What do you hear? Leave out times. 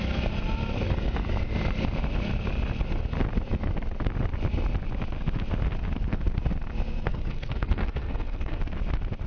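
Motorcycle engine idling steadily.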